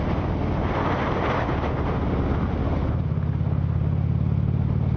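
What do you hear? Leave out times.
Cruiser motorcycle engine running steadily at highway speed, loud and deep, with wind noise on the helmet microphone.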